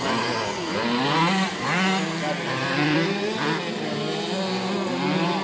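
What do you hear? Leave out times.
Several tuned 50cc racing moped engines at once, each whining up and down in pitch as the riders accelerate and back off around the dirt track.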